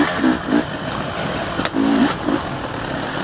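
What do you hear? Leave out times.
Dirt bike engine revving up and down as the throttle is worked along a tight woods trail, its pitch rising and falling again and again, with scattered short knocks.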